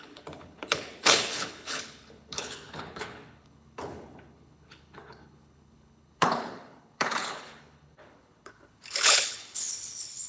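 A cordless drill run in several short bursts, backing out the screws that hold a rope recoil starter to a small generator's plastic fan housing. Between the bursts come clicks and clatter of the plastic housing and small metal parts being handled.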